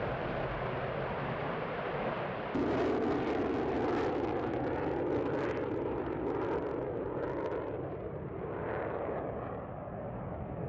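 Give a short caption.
Loud jet engine noise from military fighter jets in a run of separate clips.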